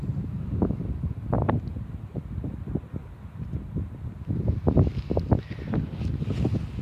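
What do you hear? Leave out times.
Wind buffeting the phone's microphone outdoors.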